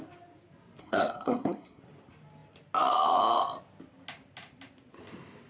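A woman burping loudly: a short, broken burp about a second in, then a longer, louder burp about three seconds in.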